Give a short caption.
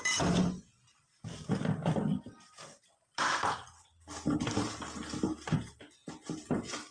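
Tableware handled close to the microphone: a plate and spoon clattering in uneven bursts, with rustling and crinkling in between.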